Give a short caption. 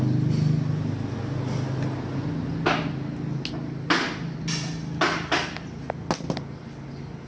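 A motorcycle engine runs nearby with a steady low drone that slowly fades.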